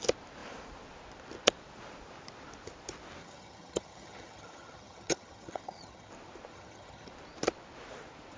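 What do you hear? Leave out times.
Knife cutting a hard lump of birch chaga into small pieces against a wooden log.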